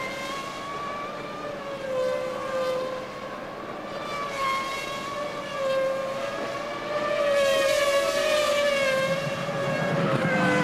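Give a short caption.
Formula One cars' V10 engines running at speed.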